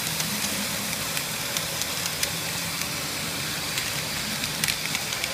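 N scale model freight train running past: a faint, steady whirr of the locomotive motors and wheels rolling on the track, with scattered light clicks.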